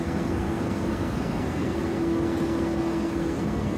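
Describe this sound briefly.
TCM horizontal hydraulic hay baler running, with a steady mechanical drone.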